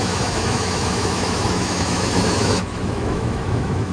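Carpet-cleaning extraction wand hissing steadily on the carpet as it sprays and sucks up hot water. It cuts off suddenly a little under three seconds in, leaving the steady low hum of the extraction machine.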